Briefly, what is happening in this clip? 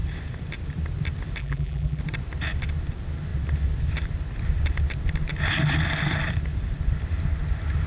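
Snowboard riding through deep powder snow.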